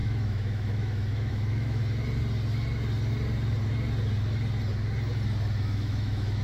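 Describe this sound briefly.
Engine of an open-cab side-by-side utility vehicle running, a steady low drone heard from the seat.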